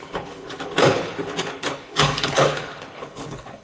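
A run of sharp clicks and knocks from things being handled indoors, the loudest about a second in and two more a little after two seconds, with smaller clicks between.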